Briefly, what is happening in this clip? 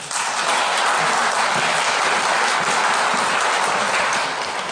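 Audience applauding.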